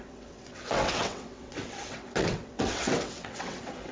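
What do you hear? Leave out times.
Cardboard-and-plastic action-figure window boxes being shuffled and handled.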